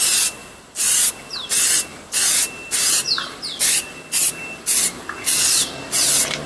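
2K clear coat aerosol spray can spraying in about ten short, quick bursts of hiss, laying a light first coat onto a headlight lens.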